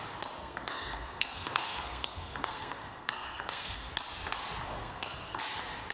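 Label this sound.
table tennis ball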